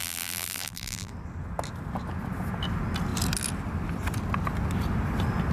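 Cordless drill-driver run in a quick blip and then for just under a second, loosening screws from a plastic bike-lock housing. It is followed by scattered small clicks and rattles as the plastic housing and parts are handled.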